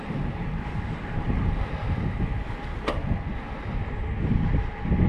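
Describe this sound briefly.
Wind rumbling on an action camera's microphone as a road bike climbs in a group, with steady riding noise underneath.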